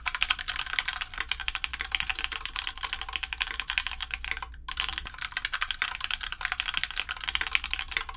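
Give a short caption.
Steady fast typing on a Grid600 tray-mount mechanical keyboard in a plateless build with stock Gateron Yellow linear switches and GMK keycaps, center post installed and no dampening: it sounds like a regular tray-mount case, if a bit hollow.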